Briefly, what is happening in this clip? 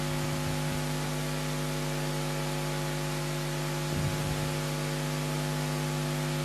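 Steady electrical mains hum in the recording, one low tone with several evenly spaced overtones over a faint hiss.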